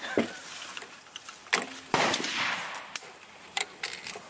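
Rifle shots on an outdoor range: a sharp report near the start, a fainter crack, then the loudest report about two seconds in, ringing on for most of a second, and a lighter crack near the end.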